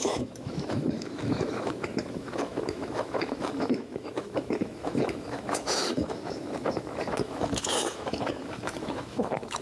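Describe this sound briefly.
A man biting and chewing a roast-duck pancake wrap with crisp Qianlong cabbage (raw napa cabbage in sesame-paste dressing), picked up close by a clip-on microphone.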